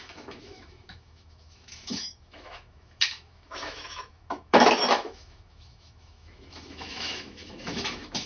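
Metal clanks and clinks as the Lister D's cast-iron crankcase and loose tools are handled and the engine is turned around on its wheeled wooden board. Several separate knocks, the loudest about five seconds in, with some scraping between them.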